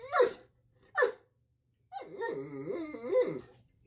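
Cane Corso dogs vocalizing: short sharp barks in the first second and a half, then a longer wavering growl lasting about a second and a half.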